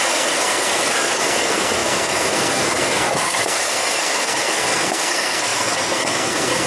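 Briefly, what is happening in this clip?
Single-engine light aircraft's piston engine running steadily with airflow noise in the cabin on final approach.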